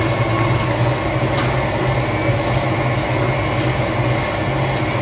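Electric stand mixer running steadily, its beater creaming butter and eggs: an even motor hum with a hiss over it.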